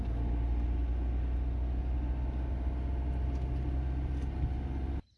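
Camper van driving, heard inside the cab: a steady, loud low rumble of engine and road noise. It stops abruptly about four and a half seconds in, leaving only a faint outdoor background.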